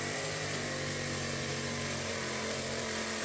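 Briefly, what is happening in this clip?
Chevrolet square-body 4x4 pulling truck's gasoline V8 at high revs under load while it drags a weight-transfer sled.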